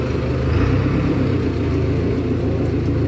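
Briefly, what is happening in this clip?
Backhoe loader's diesel engine running, heard from inside the cab, its speed rising and falling several times.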